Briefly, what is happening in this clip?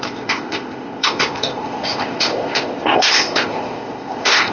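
Sonoline B handheld fetal doppler's speaker giving a steady hum with irregular scratchy clicks and thumps as the probe is moved over the belly, still searching for the fetal heartbeat.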